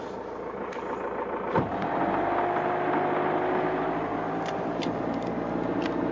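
Motorboat engine running steadily. About two seconds in there is a short sharp knock, and the engine then opens up to a louder, fuller note that holds steady.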